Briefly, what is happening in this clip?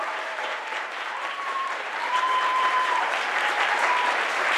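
Audience applauding.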